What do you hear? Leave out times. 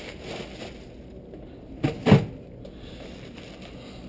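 Plastic trash-can liners rustling and crinkling as they are handled, with a few sharp knocks.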